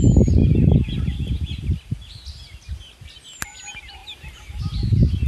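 Many small birds chirping, under gusts of wind rumbling on the microphone that die away about two seconds in and pick up again near the end. A single sharp click about three and a half seconds in.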